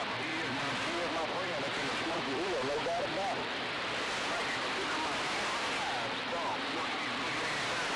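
CB radio receiver on channel 28 bringing in a distant skip station: an unintelligible, warbling voice buried in loud, steady static.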